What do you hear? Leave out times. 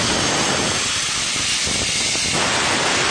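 Train passing at speed: a steady, loud rushing noise of wheels on rails and moving air.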